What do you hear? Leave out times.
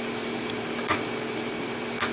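A short metal clatter as scissors are taken up.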